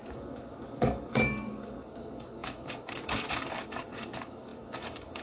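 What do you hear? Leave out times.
Food being handled on a foil-lined baking tray: scattered taps and crinkles.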